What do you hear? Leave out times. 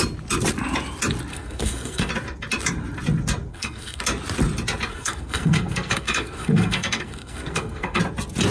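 Metal wrench clicking and clinking on a half-inch bolt of a steel sawmill shipping crate as the bolt is loosened.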